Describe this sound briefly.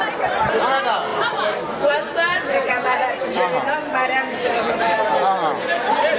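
Crowd of young people chattering, many voices overlapping in a steady babble.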